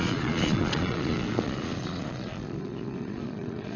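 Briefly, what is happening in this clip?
Small motocross bikes' engines revving as young riders race past.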